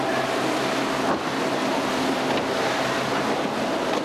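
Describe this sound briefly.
Waves and churning water in a rough inlet, with the steady hum of boat outboard engines running under the water noise.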